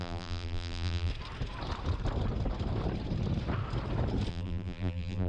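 Wind buffeting the camera microphone and the tyres of a downhill mountain bike rolling fast over a dry dirt trail, with the bike rattling over bumps.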